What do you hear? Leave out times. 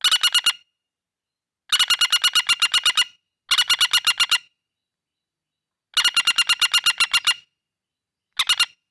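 Flameback woodpecker held in the hand, giving loud, rapid rattling calls: short bursts of fast, even notes repeated many times.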